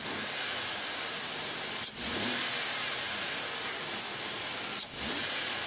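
A 2002 Ford Taurus V6 running under the hood, its throttle snapped three times so that it revs up briefly about every two to three seconds. This is a snap-throttle test for a cylinder-one misfire under load, which is traced to a weak ignition coil.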